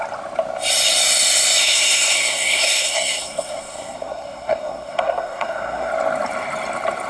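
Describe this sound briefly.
Scuba diver breathing through a regulator underwater.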